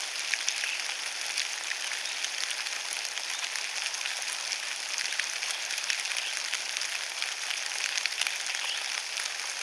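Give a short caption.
Steady rain falling on wet fallen leaves on a forest floor: an even hiss dotted with many small drop ticks.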